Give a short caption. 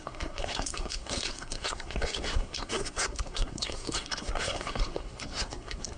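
Close-miked eating of spicy-sauced shrimp: biting, chewing and crunching.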